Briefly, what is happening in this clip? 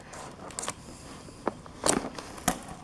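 Scissors and fingers working at the packing tape on a cardboard shoebox.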